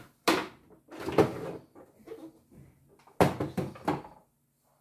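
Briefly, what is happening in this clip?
Hard plastic knocks and clunks as the embroidery unit is detached from a CNY E900 embroidery machine and the flat-bed accessory tray is slid onto the free arm.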